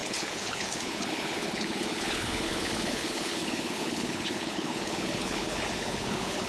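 A cat crunching dry kibble from a plate, with small irregular clicks from chewing. The owner worries that the food seems to be catching as it eats.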